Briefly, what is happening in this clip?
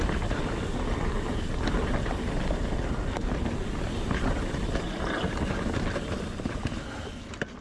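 Trail noise from a Trek Fuel EX 7 mountain bike ridden on dirt singletrack: Maxxis Minion tyres rolling over dirt and rocks, the bike rattling over bumps, and wind buffeting the camera microphone.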